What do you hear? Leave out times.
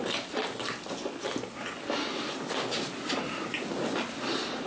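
Close-miked eating sounds: biting into and chewing a sauced fried chicken drumstick, with wet, smacking mouth noises and irregular crackles.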